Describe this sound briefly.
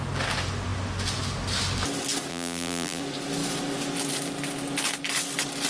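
Plastic parts bag crinkling and crackling in quick sharp bursts as it is torn open and handled to take out a new scooter drive belt. Before that, a steady low workshop hum with a few light clicks.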